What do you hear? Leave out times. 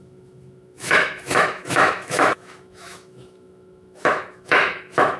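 Chef's knife chopping vegetables on a wooden cutting board, onion, zucchini and red bell pepper being diced.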